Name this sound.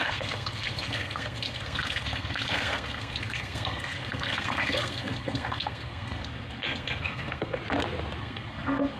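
water tap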